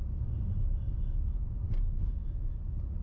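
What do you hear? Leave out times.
Car road and engine noise heard from inside the cabin while driving: a steady low rumble of tyres and engine.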